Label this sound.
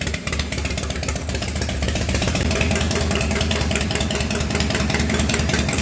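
motorcycle engine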